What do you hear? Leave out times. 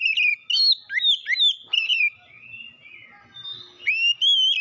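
Oriental magpie-robin singing.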